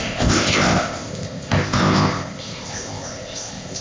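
Oven-baked sweet potato fries being shifted on a metal baking tray: two short bursts of scraping and rattling, about half a second and two seconds in, over a faint steady hum.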